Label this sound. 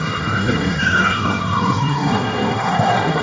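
siren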